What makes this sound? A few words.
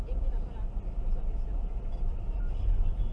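car interior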